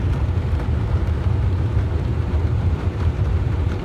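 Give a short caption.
Steady moderate rain over a constant low hum, with no change and no thunder clap.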